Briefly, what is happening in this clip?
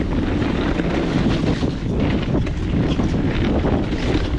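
Wind rushing over the camera's microphone and tyre noise from a mountain bike ridden over a rough dirt trail, with frequent short knocks and rattles from the bike.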